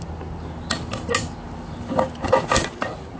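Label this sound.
valve spring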